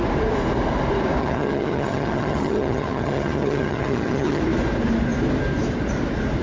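Freight train's container wagons rolling past, a steady running noise of steel wheels on the rails.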